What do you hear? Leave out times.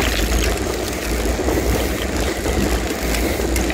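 Bicycle rolling fast downhill on a paved road: a steady rush of wind and tyre noise, with scattered light ticks and rattles from the bike.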